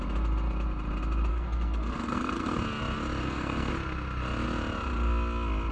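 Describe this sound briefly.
Off-road vehicle engine running while riding, its pitch wavering as the throttle is worked.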